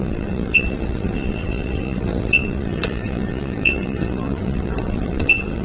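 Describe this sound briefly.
Short, high touchscreen beeps from a handheld thermal inkjet printer as its menu keys are tapped, about a dozen at irregular intervals, over a steady low hum.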